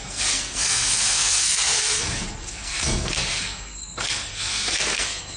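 Aerosol deodorant sprayed from a can in a continuous hiss for about two seconds, laying a line of propellant on a wooden board. About three seconds in comes a soft low whoosh as the line catches fire, followed by a few sharp clicks.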